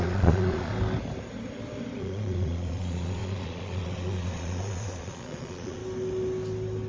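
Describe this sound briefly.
Engine of a ride-on rotary mower with a cab running steadily while the machine drives and turns, with a steady low hum and a higher steady whine.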